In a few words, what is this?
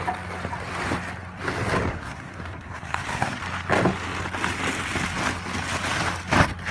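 bubble wrap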